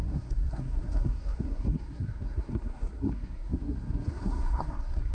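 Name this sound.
underwater water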